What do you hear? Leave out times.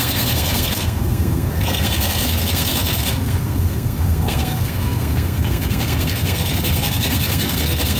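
Graphite pencil shading on toothy drawing paper: faint, steady strokes of the lead across the paper, broken by a few short pauses where the pencil lifts.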